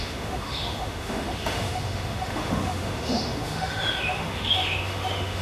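Birds chirping: short high calls scattered through, with several close together about four to five seconds in, over a faint steady low hum.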